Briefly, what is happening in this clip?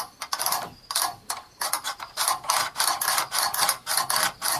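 Scattered clicks, taps and scrapes of a tape measure and a flat steel bar being handled on a galvanized steel box-section beam.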